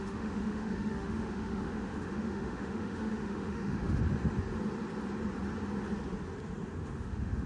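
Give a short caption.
A stationary JR 381-series electric train idles at the platform, its on-board equipment giving a steady hum and whir.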